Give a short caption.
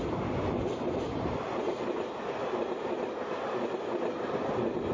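DF200 diesel-electric freight locomotive passing close by.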